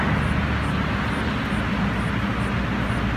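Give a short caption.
Steady background rumble and hiss.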